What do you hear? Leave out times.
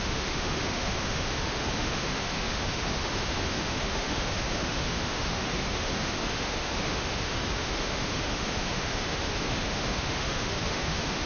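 Steady, even hiss of pink noise, like radio static, serving as the masking bed of a subliminal affirmation recording.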